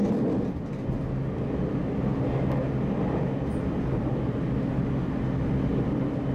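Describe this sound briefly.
Running noise inside a JR Central 313 series 8000 subseries electric train car under way.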